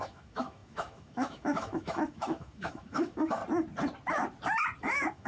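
Very young puppy whimpering and squeaking in a string of short cries, several a second, rising to louder, higher-pitched squeals about four and a half seconds in.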